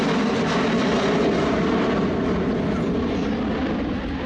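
Jet aircraft engines running, a steady rushing noise.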